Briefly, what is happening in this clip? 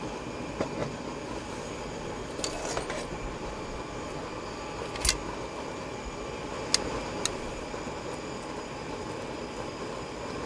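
Jetboil camp stove burning steadily under a pan of kebabs, a constant hiss.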